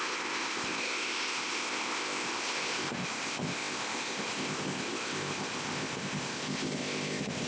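Gulf surf washing onto a beach: a steady hiss of breaking waves that swells louder near the end.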